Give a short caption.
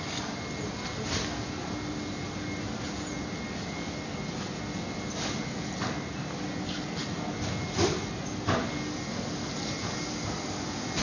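Background voices talking over a steady hum.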